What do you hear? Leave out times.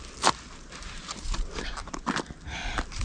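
Scattered scuffs and scrapes of shoes and hands on rough granite during scrambling.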